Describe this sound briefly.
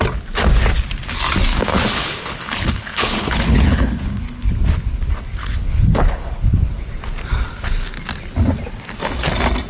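A steel pitchfork scraping and prying through loose roof gravel and old flat-roofing layers during a tear-off, with boots crunching on the gravel.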